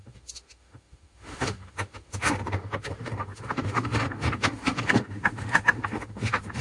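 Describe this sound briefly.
Hand screwdriver turning the mounting screws of a replacement ice maker.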